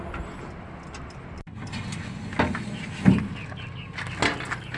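Metal hand tools clinking against battery terminals and the steel step plate while an old battery is being unbolted, a few separate clinks with the sharpest about three seconds in. A steady low hum runs underneath.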